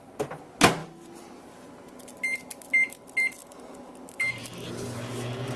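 Microwave oven door knocked shut, four short keypad beeps, then the oven starts up and runs with a steady low hum.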